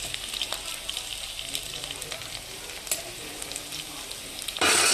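Food frying in a pan, a faint steady crackle with scattered light clicks. Near the end comes a sudden loud rush of sizzling noise lasting about half a second.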